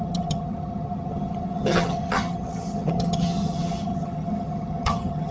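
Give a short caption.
Clicks of a computer mouse and keyboard.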